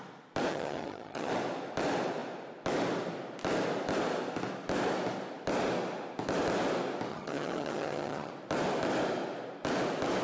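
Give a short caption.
Bright Star Bloodlust 88-shot compound barrage firework cake firing.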